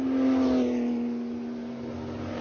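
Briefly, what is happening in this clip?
Vintage race car engines passing one after another in a slow parade. Each swells in loudness as it nears and drops in pitch as it goes by, with revving between, about eight pass-bys in all.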